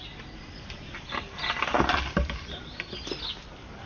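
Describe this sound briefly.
Small birds chirping.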